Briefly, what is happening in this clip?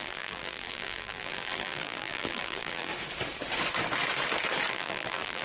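Thin plastic bag crinkling and rustling as hands work at its knotted top, a continuous run of crackles.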